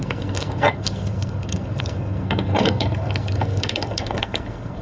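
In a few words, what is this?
prop nut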